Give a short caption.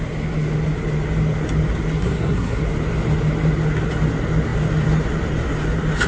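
Steady rumble of wind and rough sea against a container ship's hull, under a constant low hum from the ship's machinery.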